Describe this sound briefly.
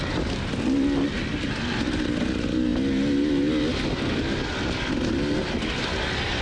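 Dirt bike engine being ridden hard on a trail.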